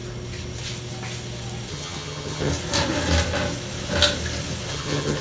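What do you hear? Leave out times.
A few light metal knocks from a wok on the stove.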